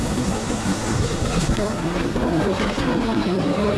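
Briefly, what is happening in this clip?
Wind buffeting the microphone over the rumble of an electric mountain bike's tyres on a rocky, gravelly downhill trail, with sharp knocks and rattles as it hits stones.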